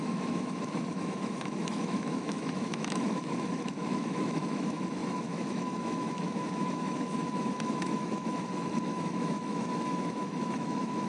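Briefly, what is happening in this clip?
Cabin noise of a jet airliner in flight: a steady rumble of engines and airflow with a steady whine on top that drifts slightly lower in pitch.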